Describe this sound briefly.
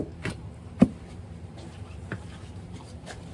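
Wooden beehive frames and boxes being handled.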